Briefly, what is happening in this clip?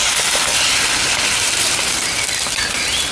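Batter going into a hot frying pan over a small wood-burning stove.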